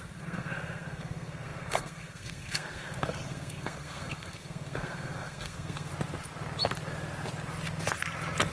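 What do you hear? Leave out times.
Pickup truck's engine running at a low, steady crawl in four-wheel-drive low as it creeps over granite slab, with scattered sharp clicks and knocks.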